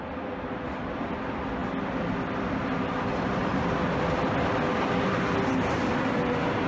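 DB class 181 electric locomotive running light and passing close by: a steady electrical hum over rolling wheel noise, growing louder as it approaches and loudest as it goes by about four and a half to five and a half seconds in.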